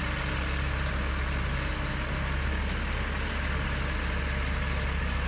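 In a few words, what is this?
motor grader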